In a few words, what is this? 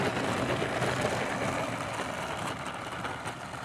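RC plane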